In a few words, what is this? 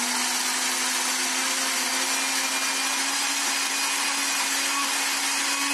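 blender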